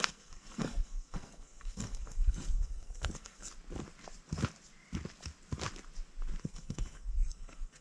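Footsteps crunching through dry leaves, twigs and brush: an uneven run of short crackling steps, a few each second.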